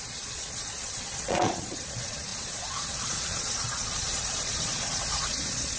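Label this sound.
water tap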